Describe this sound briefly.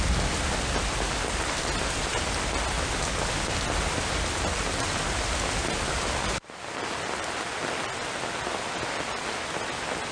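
Steady, heavy rainfall hissing evenly.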